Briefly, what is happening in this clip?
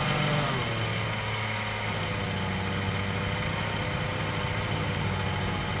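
Mercedes Formula 1 car's turbocharged V6 hybrid engine idling.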